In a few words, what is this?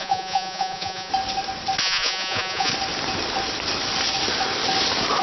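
bell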